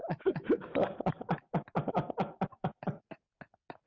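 Men laughing hard, a rapid run of short, breathy laugh pulses that thins out over the last second or two.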